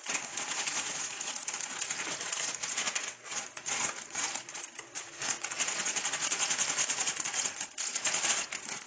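Thin plastic bag of cake mix crinkling and rustling as it is squeezed and shaken empty over a bowl, a rapid dense crackle that grows busier in the second half, with the dry mix pouring out.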